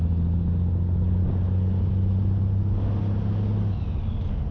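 Cargo truck's engine pulling away under load, heard from the open cargo bed: a steady low engine note that drops away and loosens about four seconds in.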